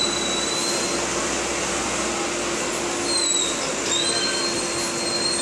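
Wheel loader and hopper machinery running: a steady engine hum and noise under a high, shrill metallic squeal that wavers slightly in pitch.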